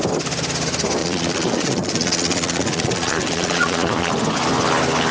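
Robinson R44 helicopter in a low hover, its piston engine and two-blade rotor running steadily.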